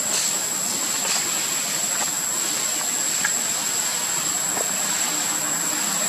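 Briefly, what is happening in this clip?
Steady drone of forest insects: one continuous high whine over an even hiss, unchanging throughout.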